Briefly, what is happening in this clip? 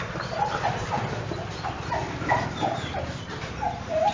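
Belgian Malinois puppies whimpering faintly.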